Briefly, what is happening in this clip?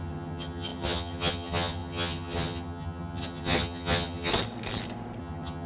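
Hand ratchet clicking in quick back-and-forth strokes, in three spells with short pauses, as it runs down the bolts that fasten a crank trigger wheel to the harmonic balancer.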